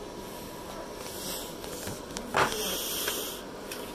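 Wooden pencil scratching across paper in short strokes, with one sharp knock a little past halfway.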